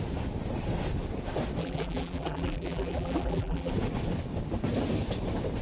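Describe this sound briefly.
Moving passenger train heard from alongside its coach: a steady rumble of wheels on rails.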